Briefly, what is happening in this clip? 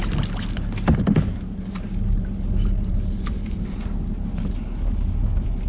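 Water lapping against a small fishing boat as it drifts, over a steady low hum.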